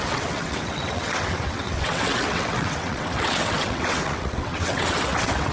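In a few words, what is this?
waves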